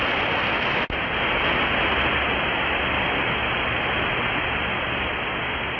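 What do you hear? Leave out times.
Steady, loud hiss of radio static on an air traffic control frequency.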